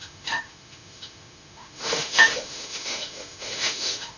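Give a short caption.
Biscuits being handled and laid one by one onto a cream layer in a glass baking dish.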